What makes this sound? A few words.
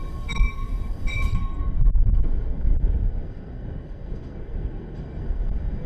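train bell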